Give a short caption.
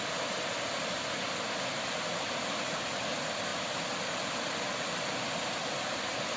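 Steady rushing of water pouring over a small cascade into a pool.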